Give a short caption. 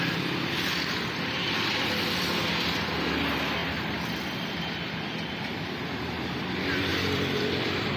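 Busy street traffic.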